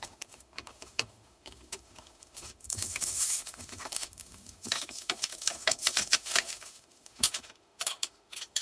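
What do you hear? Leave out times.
Small metal hardware being handled and worked by hand: irregular clicks and clinks of screws, nuts and an Allen key against 3D-printed plastic plates fitted with V-wheels.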